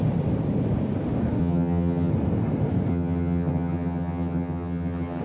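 Steady low rumble of water washing in a rock pool, heard muffled from an underwater camera.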